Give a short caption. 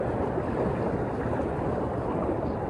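Steady wind noise on the microphone, an even rush with no distinct events.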